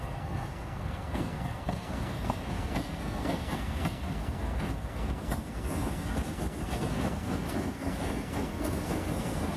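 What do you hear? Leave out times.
A light-engine consist of two GE C40-8 and two EMD GP40-2LW diesel-electric locomotives passing close by, diesel engines running and wheels rolling on the rails.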